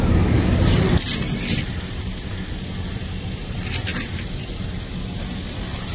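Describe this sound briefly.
Pigeons pecking and scratching at grain on a concrete floor.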